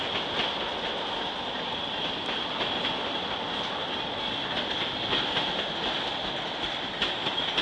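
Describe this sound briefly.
Freight train of tank cars rolling past.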